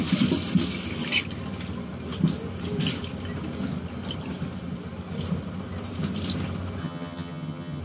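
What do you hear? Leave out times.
Water running and splashing into a stainless steel kitchen sink as a washcloth is rinsed under the tap and wrung out.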